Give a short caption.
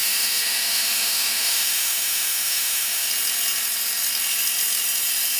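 Bench belt sander running steadily, its abrasive belt rubbing the varnish off a wooden hammer handle.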